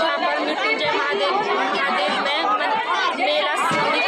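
Chatter: several voices talking over one another, with no pause.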